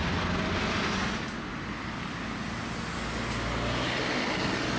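Road traffic noise: a vehicle's engine and tyres passing, fading about one and a half seconds in, then building again as more traffic approaches.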